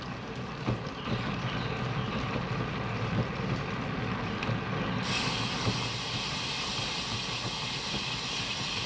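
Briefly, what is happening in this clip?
Road bike rolling along a jointed concrete path: steady tyre and wind noise on the helmet camera's microphone, with a few light clicks as the tyres cross the slab joints.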